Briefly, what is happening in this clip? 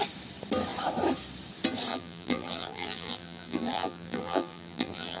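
Spatula stirring and scraping chopped goat liver around a kadai as it is dry-fried in oil.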